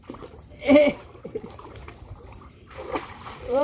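Water splashing as two boys swim and wade through chest-deep floodwater, growing louder near the end as one churns through it. Two short shouted calls break in, one about a second in and a rising one near the end.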